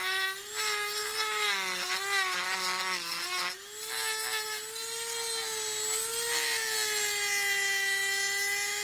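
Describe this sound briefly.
Dremel rotary tool with a grinding bit running at high speed, grinding into a wooden CO2 dragster body. Its whine dips and wavers in pitch again and again as the bit bites and is eased off, with a rasping grinding noise over it.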